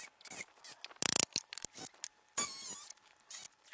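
A series of short, gritty scrapes and rasps, the loudest about a second in and a longer, squeakier scrape near three seconds in: tools and a bucket scraping on concrete during step repair work.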